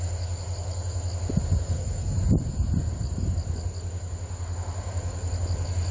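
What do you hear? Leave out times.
Diesel locomotive hauling passenger cars as it approaches.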